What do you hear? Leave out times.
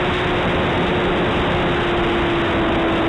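Brushless electric motor and propeller of a Minimag RC plane heard from a camera just behind the propeller in flight: a loud, steady rush of propeller wash with one steady hum.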